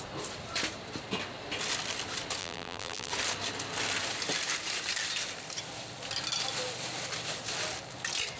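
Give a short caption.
Seafood being handled in a stainless steel colander: a plastic bag rustles and crinkles, and shells and flesh knock and scrape against the metal in many sharp, irregular clicks.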